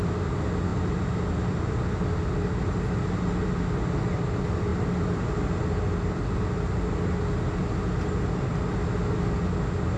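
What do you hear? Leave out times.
Steady in-flight cabin noise of an Airbus A320, heard from a window seat over the wing: the drone of the jet engines and airflow is deep and even, with a couple of steady hum tones running through it.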